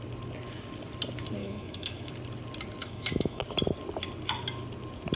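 Small spoon clicking and tapping against a clear plastic cup as it stirs, with a quick run of louder knocks about three and a half seconds in.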